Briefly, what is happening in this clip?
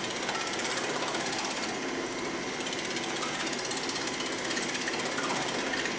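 P-Max Pullmax-style reciprocating power hammer running, its upper die rapidly and continuously pounding a sheet-metal panel as the panel is worked under it.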